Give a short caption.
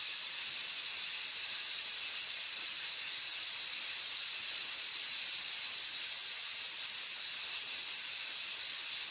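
Steady static noise: an even, high-pitched hiss at a constant level, with no clicks or tones in it.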